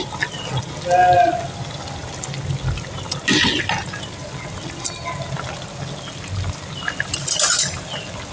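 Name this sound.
spoon and pot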